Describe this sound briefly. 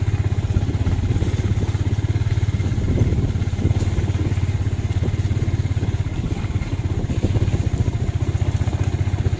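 A vehicle engine running steadily with a low drone, as on a ride.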